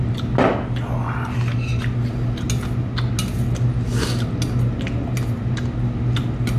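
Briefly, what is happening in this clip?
Chopsticks and a spoon clicking against a stainless-steel bowl as noodles are eaten.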